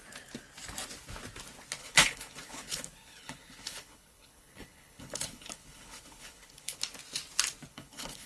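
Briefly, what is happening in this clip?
Scissors cutting and scraping along packing tape on a cardboard box, with tape tearing and cardboard flaps rustling, in irregular scrapes and snips.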